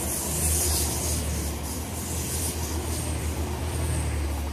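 TransPennine Express Class 185 diesel multiple unit passing at speed, loud: a steady low engine drone under the rush of wheels and air, fading near the end as the last car goes by.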